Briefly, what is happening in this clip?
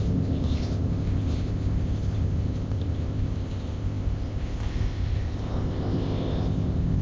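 Bredamenarinibus M240LS city bus heard from inside the passenger cabin, its engine and drivetrain running with a steady low hum.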